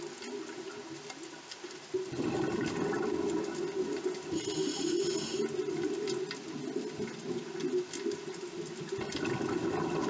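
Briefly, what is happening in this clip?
Scuba breathing heard underwater through a regulator.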